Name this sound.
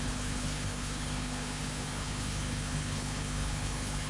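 background hiss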